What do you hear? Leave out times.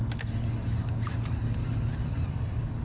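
Steady low hum of the boat's motor.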